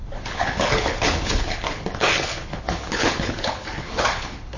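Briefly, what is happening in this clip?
Cardboard box of 2013-14 Contenders hockey cards being opened and its wrapped card packs handled: irregular crinkling of the pack wrappers and rubbing of cardboard, with a few sharp clicks.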